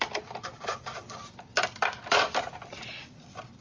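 Sizzix Big Shot die-cutting machine being hand-cranked, running a stack of cutting plates with a metal die and cardstock through its rollers: a series of hard plastic clicks and knocks, the loudest about two seconds in.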